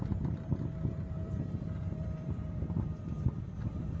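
Cabin noise of a Cessna Mustang rolling along the runway after landing: a steady low rumble from the tyres and airframe with small knocks, under a faint steady whine from its turbofan engines.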